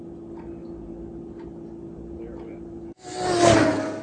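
A steady low hum with a faint held tone from race broadcast audio playing on a TV. About three seconds in it cuts off, and a loud rushing whoosh swells and fades.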